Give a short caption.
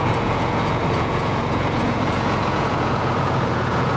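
A John Deere 8870 tractor's six-cylinder diesel engine running steadily at idle.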